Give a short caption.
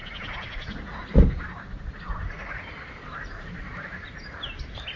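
A chorus of frogs and birds calling at the lake edge: continuous croaking and chirping.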